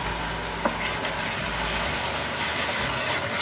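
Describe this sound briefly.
Wooden spoon stirring a thick, chunky tomato mixture in a stainless steel stockpot.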